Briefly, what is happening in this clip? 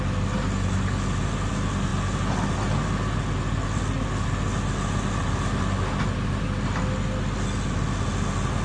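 Caterpillar 330 hydraulic excavator's diesel engine running steadily during its warm-up, with a steady high whine over the engine hum as the boom and arm are cycled.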